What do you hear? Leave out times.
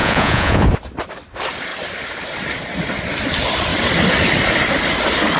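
Sea waves washing and breaking against a rocky shore, swelling and easing, with wind on the microphone.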